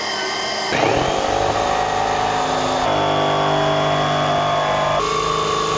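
An electric power tool cutting an opening in the side of a plastic barrel. Its motor gives a steady whine that shifts pitch several times as the cut goes on.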